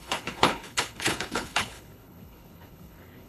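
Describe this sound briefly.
A blade slitting the packing tape across the top of a cardboard box.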